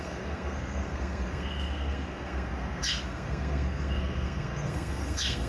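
House sparrow giving two short, sharp chirps about two and a half seconds apart, each sweeping quickly down in pitch, over a steady low hum.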